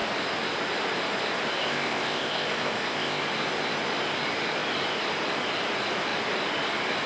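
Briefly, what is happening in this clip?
HB-E300 hybrid diesel railcar set pulling slowly into a station, heard as a steady, even rushing hum of its running gear and power unit.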